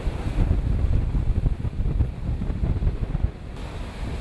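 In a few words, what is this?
wind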